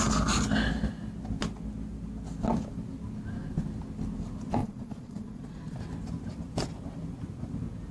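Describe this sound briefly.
A cardboard phone box being handled and opened.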